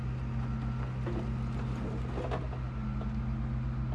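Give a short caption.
Car crusher's engine running steadily at idle, with a few sharp metallic knocks.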